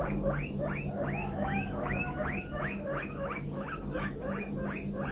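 Guinea pig wheeking: a fast series of short rising squeals, about three a second, over a low steady hum.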